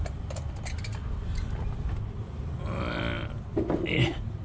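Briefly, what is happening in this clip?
Hand tools clicking and clinking on the Chrysler 9.25 axle's carrier bearing adjusters, over a steady low rumble.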